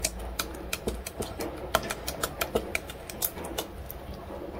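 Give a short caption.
Wooden spoon stirring thick quinoa porridge in a stainless steel Instant Pot inner pot.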